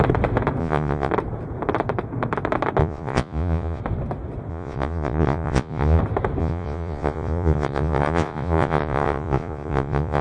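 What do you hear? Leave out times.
Aerial fireworks display: a rapid, irregular series of sharp bangs from shells bursting, over a continuous low-pitched din.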